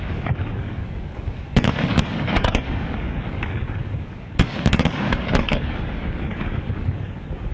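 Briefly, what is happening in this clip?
Fireworks display: aerial shells bursting in quick succession, sharp bangs often in dense clusters over a continuous low rumble, with a few brief lulls between volleys.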